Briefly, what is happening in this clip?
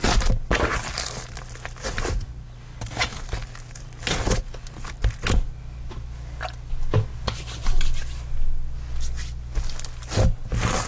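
Hands squishing and pressing an icy slime mixed with clear slime, making irregular sticky crackles and snaps, some louder than others.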